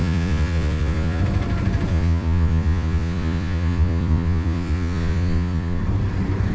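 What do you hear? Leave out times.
Busy city road traffic heard from a moving vehicle: a steady hum of engines, with horns honking now and then.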